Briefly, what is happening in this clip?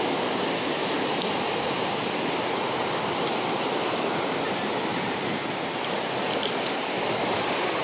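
Surf breaking and washing onto a sandy beach: a steady, even rush of waves.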